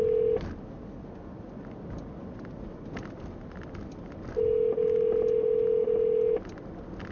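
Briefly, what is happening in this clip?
Telephone ringback tone heard down a phone line.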